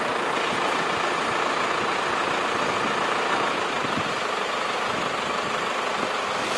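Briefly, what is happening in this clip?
Street traffic ambience.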